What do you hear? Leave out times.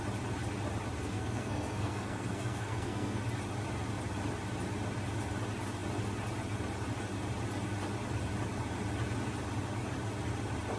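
Bosch front-loading washing machine running, its drum motor giving a steady low hum as the drum turns the laundry.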